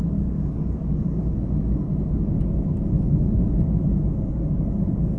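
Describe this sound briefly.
A car driving, with a steady low rumble of engine and road noise.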